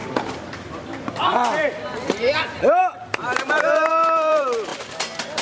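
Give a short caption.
Indistinct voices of people at the court talking and calling out.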